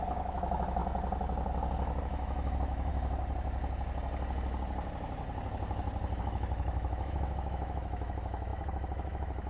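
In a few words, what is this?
motorcycle engine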